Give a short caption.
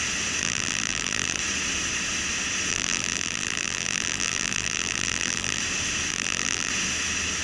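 Steady wind and road noise from a car driving at speed, holding at an even level with no changes.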